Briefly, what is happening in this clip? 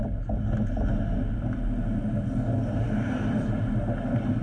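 Ice hockey game sounds in an indoor rink: a loud, steady low rumble with scattered clicks and clatter from sticks, skates and puck.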